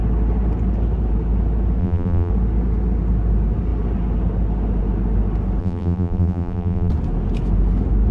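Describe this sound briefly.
Car interior while driving slowly.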